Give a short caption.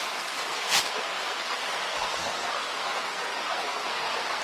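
Steady rush of flowing water.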